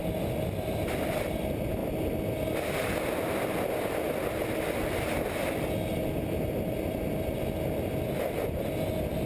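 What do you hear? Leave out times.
Electric motor and propeller of a Skywalker 1900 RC plane running at steady throttle in flight, a constant whine over heavy wind rush on the onboard camera's microphone.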